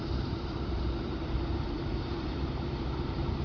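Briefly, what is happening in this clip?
Diesel freight locomotives running under load, the low engine drone growing steadily louder as the train approaches.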